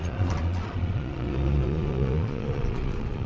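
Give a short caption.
Fendt 724 Vario tractor's six-cylinder diesel engine running steadily under way, with a whine that rises and falls slowly in pitch as the tractor speeds up and slows.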